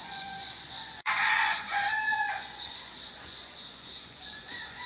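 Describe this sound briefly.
Several roosters crowing back and forth at different distances.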